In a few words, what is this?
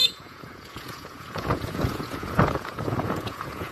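vehicle horn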